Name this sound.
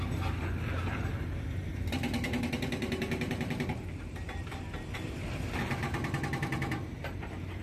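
concrete breaker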